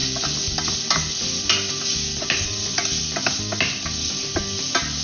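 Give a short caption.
Food frying in a pan with a steady sizzle, and irregular sharp clicks and taps from a utensil stirring it.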